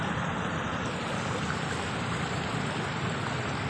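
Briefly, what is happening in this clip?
Steady, even background noise with no distinct events.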